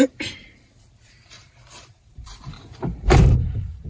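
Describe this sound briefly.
A few dull thumps around a car's door and back seat.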